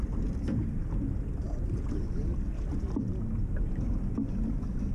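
Wind rumbling on the microphone and water noise aboard a small fishing boat on the river, with a few short knocks about a second apart.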